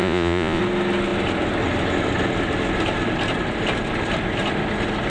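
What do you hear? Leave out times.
Car engine and road noise inside a moving car's cabin: a steady engine note over tyre rumble, changing pitch a few times.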